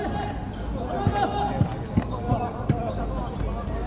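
Men's voices calling out across a football pitch, with a run of five short dull thuds of a football being played on artificial turf, spaced roughly every half second from about a second in.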